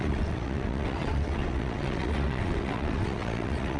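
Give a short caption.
R46 subway car running along the track, heard from inside the car: a steady, loud rumble of wheels on rails and car body, with no stop or change through the stretch.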